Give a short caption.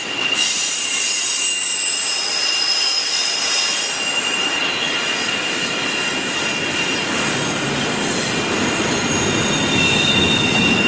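Double-stack intermodal container train rolling past close by: a steady rolling noise of steel wheels on rail.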